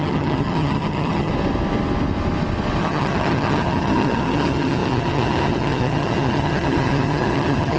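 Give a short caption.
BMW K1200R inline-four engine running at high revs on the move, its pitch slowly rising.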